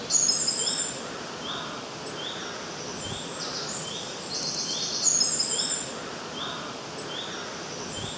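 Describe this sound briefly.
Woodland birdsong: several small birds singing over a steady outdoor background hiss.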